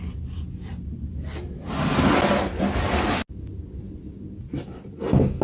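Hands handling a homemade plywood-and-aluminium router table. A scrape lasts about a second and a half and cuts off suddenly, then a few light knocks come near the end, one much louder than the rest.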